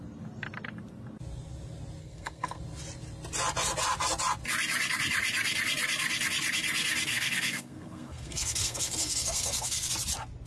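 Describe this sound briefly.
Sandpaper rubbed by hand across a blackened brass sword guard, a rasping hiss in long stretches with short breaks.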